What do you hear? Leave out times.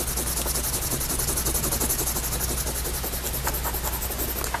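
Drawing on paper: a drawing tool scratching steadily and faintly across the page.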